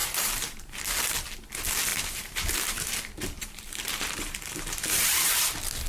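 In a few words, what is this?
plastic wrapping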